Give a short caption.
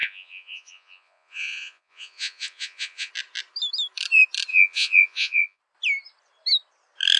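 Common myna calling: a varied string of whistles and chirps, some gliding up or down, mixed with fast runs of rapidly repeated notes, in phrases separated by short gaps.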